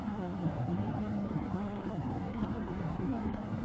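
Steady low roar of steam and volcanic gas venting from Mount Bromo's crater, an even rumbling noise with no breaks.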